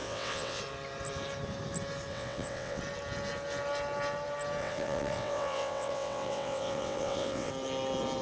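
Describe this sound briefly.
A 40cc DLE two-stroke petrol engine on a radio-controlled model plane running at high throttle through the takeoff and climb.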